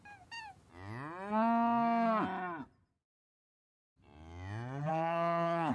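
Cow mooing: two long moos about a second apart, each rising in pitch and then falling away.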